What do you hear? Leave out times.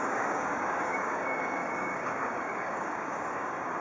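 Busy city street traffic: a steady roar of cars, vans and buses passing close by, easing slowly.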